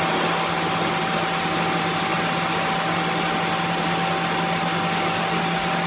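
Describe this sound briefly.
Electric air blower running steadily with a constant hum, inflating an inflatable water slide.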